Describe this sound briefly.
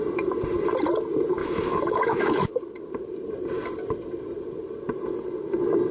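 Seawater sloshing and gurgling around a camera in the water.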